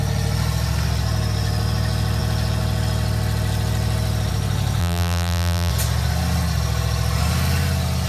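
Rock-crawling buggy's engine running at low revs under load as it climbs over boulders, steady at first, then rising and falling with short throttle changes from about halfway through.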